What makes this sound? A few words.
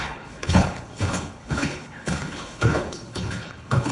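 footsteps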